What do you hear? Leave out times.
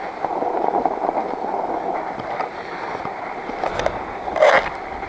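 Northrock XC00 fat-tire bike riding over snow, heard from a handlebar-mounted camera.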